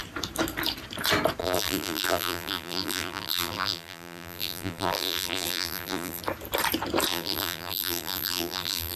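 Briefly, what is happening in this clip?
Close-miked mouth sounds of a person eating beef tendon curry (gulai tunjang) by hand: steady chewing and biting with frequent irregular crunches and smacks.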